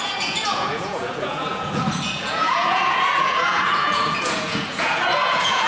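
Floorball play echoing in a sports hall: short clicks of plastic sticks and ball, footsteps, and players' raised voices calling out, louder from about two and a half seconds in.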